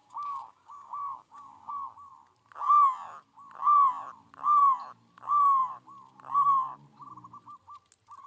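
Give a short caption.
A local zebra dove (perkutut) cooing with a big voice.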